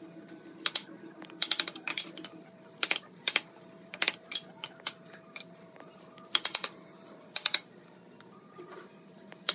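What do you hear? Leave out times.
Wooden mallet striking the handle of a wood chisel in quick bursts of several blows with short pauses between, as the chisel chops a notch into a wooden chair part.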